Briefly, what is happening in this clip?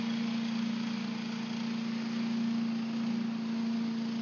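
Small petrol engine of a walk-behind leaf blower running at a steady speed.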